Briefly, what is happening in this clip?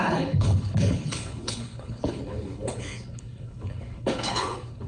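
Small handling sounds from a drummer at a drum kit without playing.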